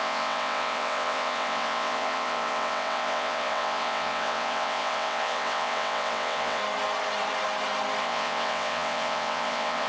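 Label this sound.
crowd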